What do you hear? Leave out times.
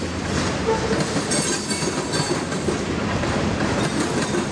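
Freight train of open-top coal cars rolling past, a steady loud noise of steel wheels on rail with clacking over rail joints and brief high wheel squeals now and then.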